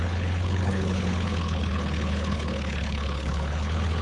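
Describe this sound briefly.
Rayco RG50 stump grinder running at a steady speed while its cutter wheel grinds a stump.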